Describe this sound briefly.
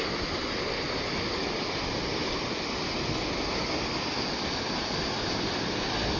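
Canal water pouring over a concrete drop and churning in white-water eddies below.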